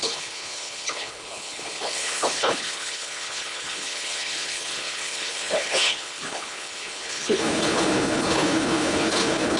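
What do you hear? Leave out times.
Chayote sticks sizzling in hot oil in a wok, with a metal spatula clicking and scraping against the pan as they are stirred.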